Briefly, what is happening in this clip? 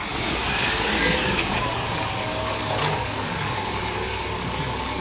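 Side-loader rubbish truck's diesel engine pulling away and driving past.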